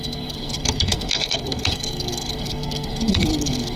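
Computer keyboard typing: about half a dozen separate key presses, irregularly spaced, with a pause of about a second and a half in the middle.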